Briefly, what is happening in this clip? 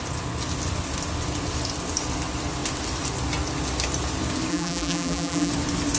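Shami kebabs shallow-frying in hot oil in a nonstick pan: a steady sizzle full of small spitting crackles, with now and then a tap of a spatula against the pan, over a faint steady hum.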